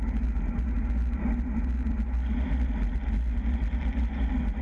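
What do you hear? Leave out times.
Steady, loud wind rumble buffeting the microphone of a camera riding on a bicycle at race speed.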